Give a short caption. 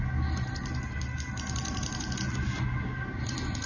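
Copic marker's felt tip scratching over paper in rapid small strokes as it fills in a patch of ink, faint and continuous.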